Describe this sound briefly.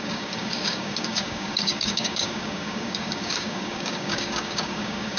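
Stick (arc) welding: the electrode crackles and sputters in short, irregular bursts as the arc is struck and breaks off.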